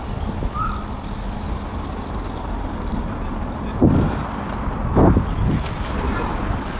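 Steady low rumble of wind and road noise on a helmet- or bike-mounted action camera while cycling past traffic. About three and a half seconds in come two short, louder sounds a little over a second apart.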